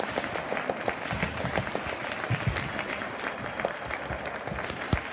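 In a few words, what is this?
applause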